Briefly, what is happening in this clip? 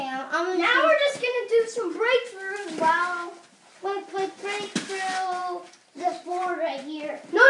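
Children's voices talking and calling out, too unclear for words.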